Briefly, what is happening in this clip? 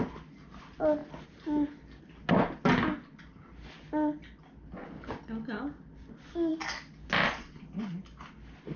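A toddler babbling and making short vocal sounds, broken up now and then by sharp knocks.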